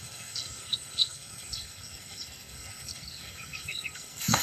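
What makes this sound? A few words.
bird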